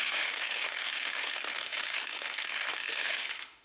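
Hypnogizmo spinning bead toy being turned by hand, its beads clicking rapidly and continuously as they fall down the strings inside the clear drum. The clatter fades away shortly before the end.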